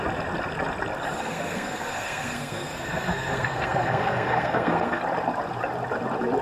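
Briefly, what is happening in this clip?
Muffled underwater sound of scuba breathing.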